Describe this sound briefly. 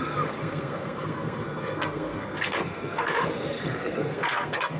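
JCB 3DX backhoe loader's diesel engine running steadily while the backhoe digs and loads soil.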